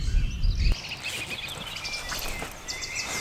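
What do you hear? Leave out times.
Many small songbirds chirping and singing together over a strong, uneven low rumble of wind on the microphone.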